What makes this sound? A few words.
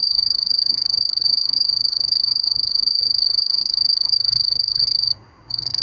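bush cricket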